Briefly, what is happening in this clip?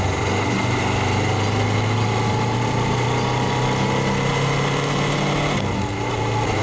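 Touring motorcycle's engine running steadily.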